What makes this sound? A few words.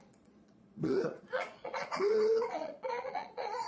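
toddler laughter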